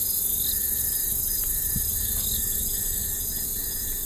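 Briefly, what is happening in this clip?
Night-time jungle insect chorus.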